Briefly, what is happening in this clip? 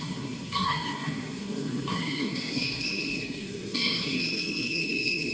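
Peregrine falcon chicks wailing to beg for food.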